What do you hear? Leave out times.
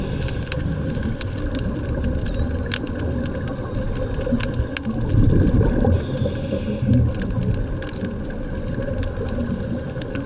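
A scuba diver breathing through a regulator, heard underwater.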